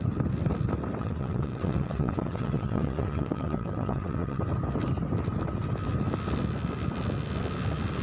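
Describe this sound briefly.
Motor vehicle running steadily as it travels along a road, with wind noise on the microphone.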